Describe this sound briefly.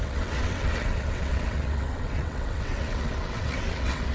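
ČKD T 669.1 (class 771) six-cylinder diesel-electric locomotive running with a steady low rumble as it hauls a freight train past.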